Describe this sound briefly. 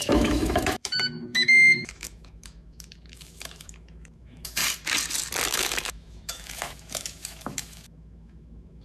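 Kitchen prep sounds in short bursts: a ramekin, a spatula and dishes clinking and knocking on a plastic cutting board and counter.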